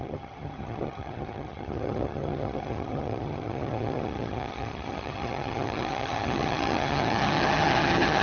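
JR East E231-series electric train approaching and passing close by. Its running noise grows steadily louder and reaches full level as the cars go by near the end. A steady whine joins in about six seconds in.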